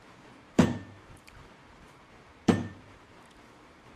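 Two sharp knocks about two seconds apart, each with a short ring, struck deliberately by a lecturing Buddhist monk as a Seon teaching gesture: the sound is made so the listeners will ask who it is that hears it.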